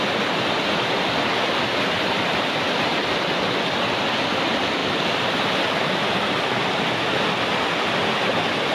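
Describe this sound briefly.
Mountain torrent rushing through white-water rapids over rocks: a steady, loud, unbroken rush of water.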